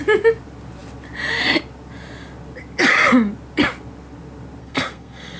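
A woman's coughing fit: about five short coughs spread over several seconds, the loudest about two and a half seconds in.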